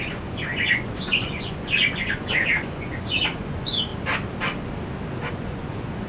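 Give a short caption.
Small birds chirping.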